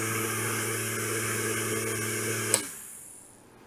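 Small 6 V DC motor spinning a fan propeller with a steady hum. A sharp relay click comes about three-quarters of the way in, and the motor cuts off as the Arduino's timed on-off cycle switches it out.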